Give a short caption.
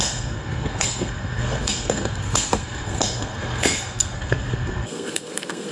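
Hand tin snips cutting through a sheet of stiff black plastic, a sharp snap with each bite.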